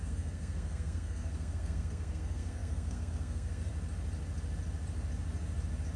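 An engine idling steadily: a low, even throb that does not change.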